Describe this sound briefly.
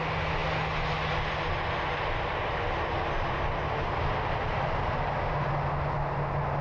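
Airbus A320-family airliner's twin CFM56 turbofan engines running at idle as it taxis past.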